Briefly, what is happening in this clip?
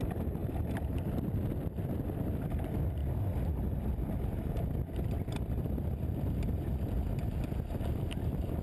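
Wind buffeting the camera microphone and the knobby tyres of a Trek Fuel EX8 mountain bike rumbling over a dirt and gravel road at speed.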